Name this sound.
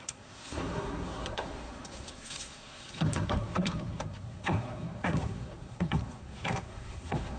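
ratchet wrench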